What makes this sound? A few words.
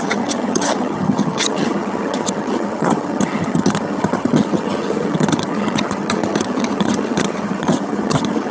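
phone handling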